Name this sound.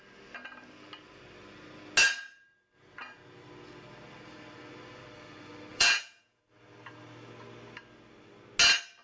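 hammer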